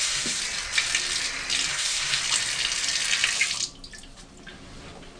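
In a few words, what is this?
water tap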